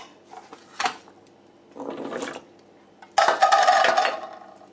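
Canned chickpeas being tipped into a plastic food processor bowl: separate knocks and clatter of chickpeas and the can against the bowl. The loudest part is a rattle lasting about a second, starting about three and a half seconds in.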